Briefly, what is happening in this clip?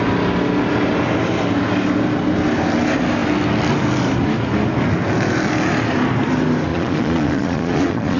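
Several V8 dirt-track stock cars racing, their engines running loud and hard together, with the engine pitch rising and falling as the cars pass.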